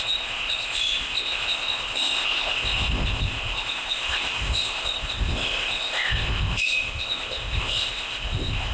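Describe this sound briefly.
Wind gusting over the microphone in uneven low rumbles. Above it runs a steady high-pitched chirring.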